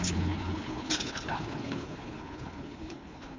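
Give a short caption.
Hammer blows striking a handled top tool held on red-hot steel on an anvil while a hammer head is forged from round bar.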